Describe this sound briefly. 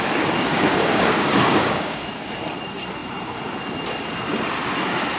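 Sea waves washing up on a sandy beach.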